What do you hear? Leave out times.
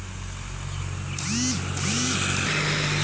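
An engine running steadily and growing louder.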